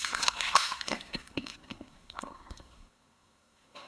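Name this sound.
plastic wrap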